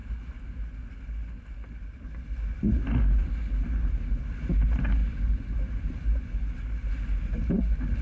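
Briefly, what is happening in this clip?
Strong wind buffeting the camera's microphone over water rushing and spraying past the hull of a wooden Graduate sailing dinghy sailing fast through chop. There are occasional thumps as the hull slams into waves.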